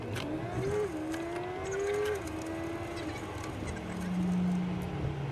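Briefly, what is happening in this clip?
Car interior driving sound, sped up, with the engine's pitch rising and falling in quick glides as the car slows and accelerates through traffic.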